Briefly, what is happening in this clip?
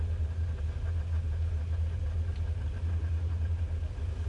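MerCruiser 7.4 inboard engine of a Sea Ray Sundancer idling: a steady low rumble.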